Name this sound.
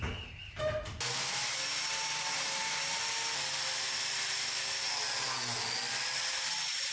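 biscuit jointer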